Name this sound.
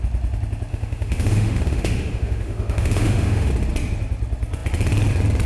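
motorcycle engine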